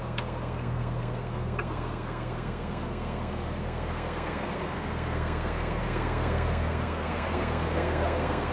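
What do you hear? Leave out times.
Canal tour boat's engine running with a steady low hum, over a wash of water and wind noise.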